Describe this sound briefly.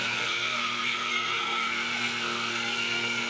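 Holden VN Commodore doing a burnout: the engine is held at steady revs while the spinning rear tyres squeal with a wavering pitch.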